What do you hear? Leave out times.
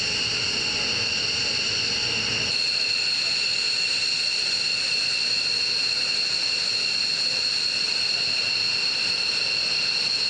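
F-15 fighter's twin turbofan engines running with a steady high-pitched whine that neither rises nor falls.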